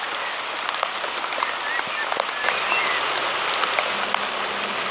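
Light rain falling, a faint steady hiss, with three sharp single taps of drops striking close by, spread through it.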